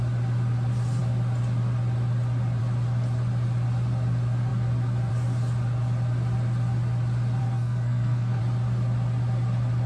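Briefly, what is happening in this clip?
A steady low mechanical hum, like a running motor or fan.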